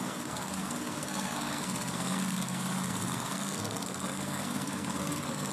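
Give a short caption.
Modified 4WD pulling truck's engine running hard and steady under load.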